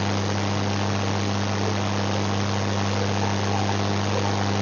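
A steady low hum with an even hiss behind it, unchanging throughout, with no other sound.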